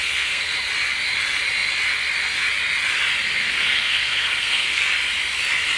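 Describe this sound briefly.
Flawless Legs electric leg shaver running with a steady high whir as it is moved over the leg, shaving off hair.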